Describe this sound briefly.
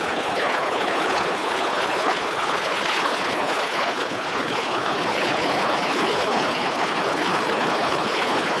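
Rain-swollen creek rushing over rocks in whitewater rapids.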